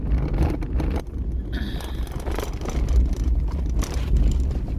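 Car driving on a wet road, heard from inside the cabin: a steady low engine and road rumble, with a brief high tone about two seconds in.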